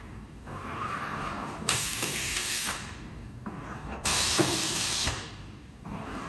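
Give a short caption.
Steel-rule die bending machine working in cycles.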